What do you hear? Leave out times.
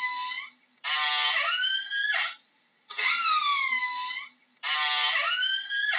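Orca (killer whale) calls: two kinds of call take turns, one swooping down and back up in pitch, the other buzzy and pulsed.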